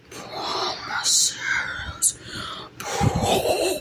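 A person whispering, breathy and unvoiced, with short hissing consonant sounds.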